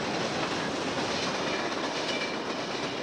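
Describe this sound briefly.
Conrail freight train's cars rolling past at speed, with a steady rumble and the clack of wheels on the rail joints.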